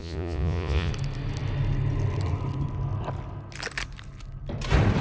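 Crunching and chewing as a man bites into a scorpion, with two loud crunches about four and five seconds in, over a steady low background hum.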